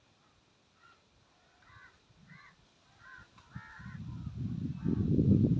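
Crows cawing, a string of short calls about every half second. From about four seconds in, a loud low rumble of buffeting on the microphone covers them.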